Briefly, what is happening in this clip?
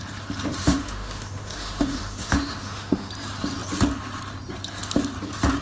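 A cardboard automaton of a trout running: its card body segments and wire rods rattling and scraping.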